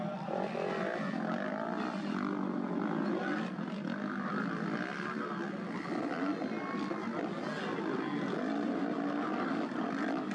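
Several racing motocross bikes' engines running hard together, their pitches overlapping and rising and falling with the throttle.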